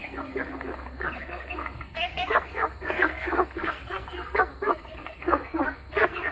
In the park, Frog sound, Ecological pool
Zoom H2n MS+XY